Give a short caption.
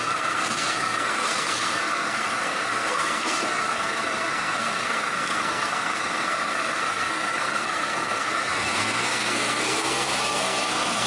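Motor vehicle engines running, with a steady high whine.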